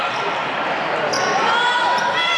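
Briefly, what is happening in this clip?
Echoing volleyball gym: players' voices calling and shouting over spectator chatter, with the sharp smack of the ball being hit several times during a rally.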